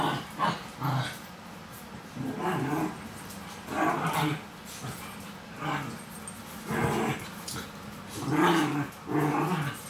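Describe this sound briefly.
Small dogs play-growling while they wrestle.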